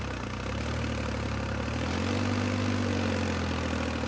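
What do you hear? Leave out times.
Engine of a small crawler loader running under load as it digs and pushes earth.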